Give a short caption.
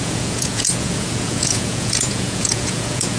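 A handful of light, scattered plastic clicks as the small Mech Tech weapon of a Transformers Deluxe Class figure is handled and its parts moved between gun and claw.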